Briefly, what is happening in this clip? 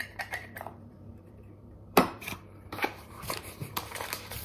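Small clicks and taps of objects handled on a table.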